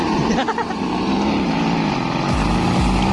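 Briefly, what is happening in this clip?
Small gasoline engine of an RC boat running, its pitch rising and falling as the throttle is worked.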